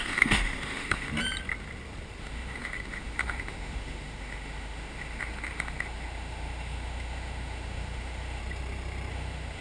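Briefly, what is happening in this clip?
Engine of a lifted four-wheel-drive SUV on oversized tyres running low and steady as it crawls through a shallow stream.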